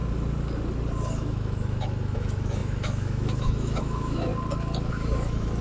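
Motor scooter engine running steadily at low speed, with one light knock a little past halfway.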